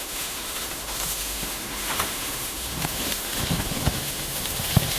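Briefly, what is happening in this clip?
Steak sizzling in a hot cast iron pan just out of the oven.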